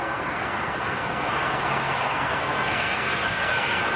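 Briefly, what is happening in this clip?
Jet airliner engines during landing.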